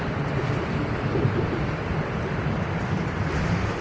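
Chu-Kuang Express passenger coaches rolling away along the track: a steady, even rumble of wheels on rail with wind on the microphone.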